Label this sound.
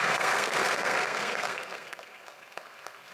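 audience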